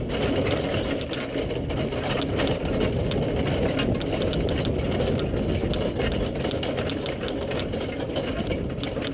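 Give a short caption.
Horse-drawn marathon carriage travelling at a trot along a sandy trail: a steady low rumble from the wheels and running gear, with continual rattling and knocking.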